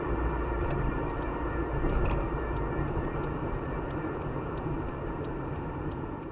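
Road noise inside a moving Nissan Micra: a steady rumble of engine and tyres on tarmac, with a few faint ticks, fading out near the end.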